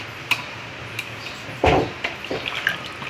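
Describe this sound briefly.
Wet semolina-and-milk sheera being stirred with a spatula in a brass pot: soft squelching and scattered clicks of the spatula against the pot.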